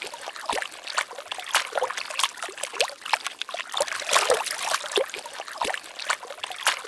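Shallow floodwater splashing and sloshing in many irregular splashes as a dog wades through it.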